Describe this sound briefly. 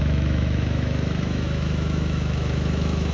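Small gasoline engine running steadily at an even speed.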